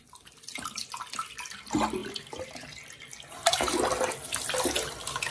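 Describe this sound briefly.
Small splashes and drips as a kitten is washed by hand in shallow bath water.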